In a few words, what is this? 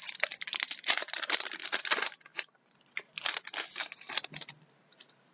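foil wrapper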